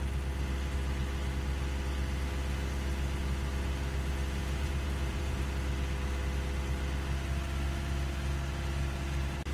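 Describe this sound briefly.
Engines of a mini excavator and a small dump cart running steadily while filling in a grave.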